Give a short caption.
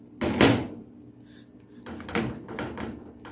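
Kitchen clatter: a frying pan on a gas stove's grate and a bowl and spoon knocking against it as tapioca starch is tipped in and spread. There are about six separate knocks.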